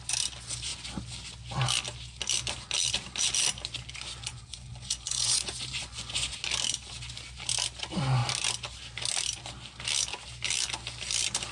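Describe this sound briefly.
Hand ratchet with a 12 mm socket clicking in short, irregular runs as a bolt on the transmission's shifter bracket is worked loose.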